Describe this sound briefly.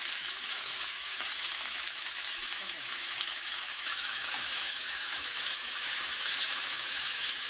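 Sliced potatoes and onion sizzling steadily in hot oil in a nonstick wok, stirred now and then with a wooden spatula.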